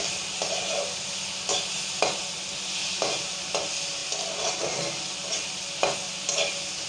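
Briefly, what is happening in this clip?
Sliced onions and ginger-garlic paste frying in a little oil in a kadai, a steady sizzle.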